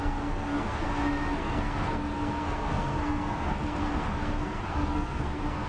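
Kobe Port Liner rubber-tyred automated guideway train running, heard from inside the cabin: a steady low rumble of the tyres on the concrete guideway, with a hum that drops out briefly and returns every second or so.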